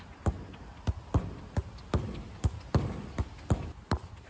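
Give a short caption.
Football passing drill.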